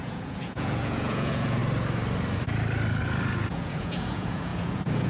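Street traffic with motorbike engines running close by: a steady low engine hum whose loudness jumps abruptly a few times.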